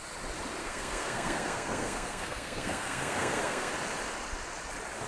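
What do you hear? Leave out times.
Waves breaking and washing up a beach.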